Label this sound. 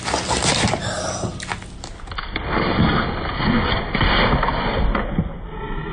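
paper plate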